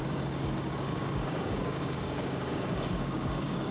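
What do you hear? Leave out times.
Tour helicopter running: a steady engine and rotor drone with a constant low hum, broken by irregular low thumps.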